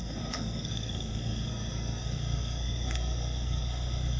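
Crickets trilling in pulses over a low steady hum, with one sharp click about half a second in as the cap of a baijiu bottle is opened, and a fainter click near the end.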